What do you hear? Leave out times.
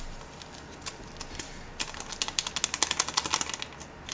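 A small yeast packet being emptied over a steel mixer bowl of flour.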